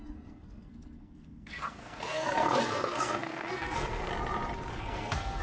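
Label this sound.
wild animals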